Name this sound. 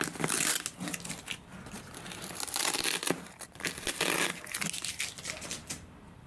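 wing cover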